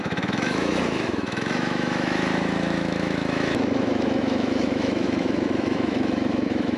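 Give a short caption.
Coleman BT200X mini bike's HiSun 196cc single-cylinder engine running under throttle on a ride.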